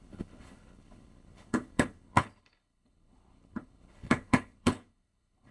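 Small hammer tapping an old ball bearing that is used as a drift to knock the worn bushing out of a bread-maker bucket's cast base. There are about eight sharp metallic blows, mostly in quick runs of three.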